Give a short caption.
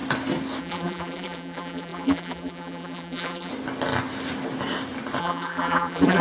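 Two-and-a-half-week-old French Bulldog puppies scrabbling and rustling against the bed sheet and their mother as they crawl and nuzzle.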